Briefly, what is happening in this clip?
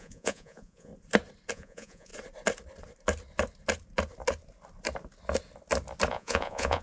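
Knife chopping food on a wooden board.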